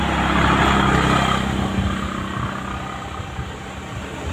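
A motor engine running steadily, with a low hum that swells about a second in and then fades, like a vehicle passing by.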